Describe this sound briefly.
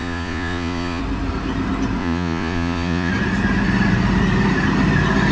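XPT power car's Paxman VP185 diesel engine running as the train draws into the platform, growing louder as it approaches.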